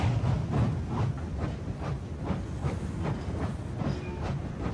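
Steam locomotive chuffing steadily, about three exhaust beats a second, over the low rumble of the train.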